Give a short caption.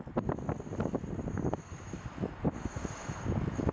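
Road traffic noise from the street: cars passing, loud and uneven throughout.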